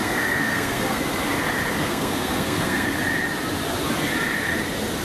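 Steady rushing noise, with a faint high chirp that repeats about every second and a half.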